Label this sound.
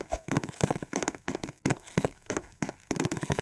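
tapping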